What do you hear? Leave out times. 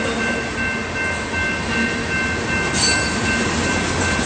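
Mixed freight train of boxcars, covered hoppers and tank cars rolling past.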